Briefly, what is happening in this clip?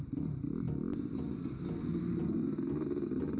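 Dirt bike engines revving, their pitch rising and falling as motocross bikes ride past on the dirt track, with a few sharp clicks scattered through.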